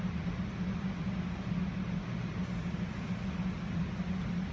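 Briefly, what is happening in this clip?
Steady hum of commercial kitchen machinery: an even low drone with a constant rushing noise over it.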